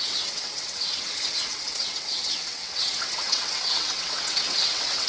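Hot oil sizzling in a frying pan around two frying pirozhki (dough pies): a steady high hiss with scattered small pops.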